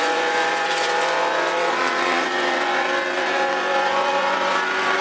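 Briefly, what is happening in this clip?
Spec Miata's four-cylinder engine heard from inside the caged race car, pulling hard at racing speed: the pitch climbs steadily.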